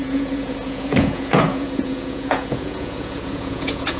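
Several sharp clicks and knocks from handling a Citroën C6 with its lights on, about six spread through, over a steady hum that cuts off right at the end.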